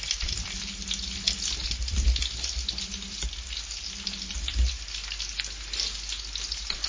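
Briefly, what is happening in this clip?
Potato noodles and cornflake-coated sausages sizzling and crackling in hot oil in a frying pan.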